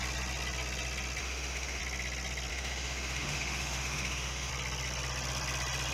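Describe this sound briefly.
Detroit Diesel 6V92 two-stroke V6 diesel idling steadily, warming up after a cold start.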